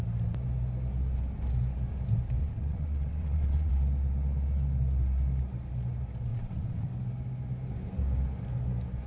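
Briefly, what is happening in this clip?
Vehicle engine running under load, climbing a rough, steep dirt track, heard from inside the cabin; the engine note shifts up and down several times as speed changes.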